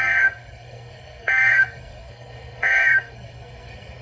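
Three short, identical data-tone bursts about 1.4 seconds apart from a Midland NOAA weather radio's speaker: the SAME end-of-message code that closes a broadcast alert.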